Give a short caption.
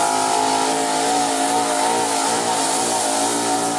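A 1967 Ford F-350 pull truck's engine running hard at full throttle as it drags a weight-transfer sled; its pitch slowly falls as the sled loads it down.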